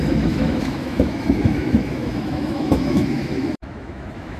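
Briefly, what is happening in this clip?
City trams running on street rails: a low, steady rumble of steel wheels on track.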